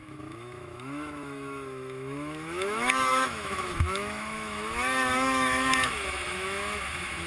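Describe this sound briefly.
Arctic Cat M7 snowmobile's two-stroke engine revving up and down in repeated surges.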